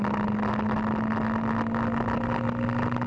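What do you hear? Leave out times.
Formula 4 single-seater's engine heard onboard at racing speed. Its note climbs slowly through each gear and drops sharply at each upshift, several times over, with a couple of dips where it slows for corners.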